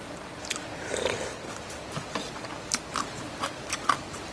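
Close-miked chewing and mouth smacks of a person eating tam sua, spicy Thai papaya salad with rice noodles: irregular wet clicks, with a few sharper ones in the second half.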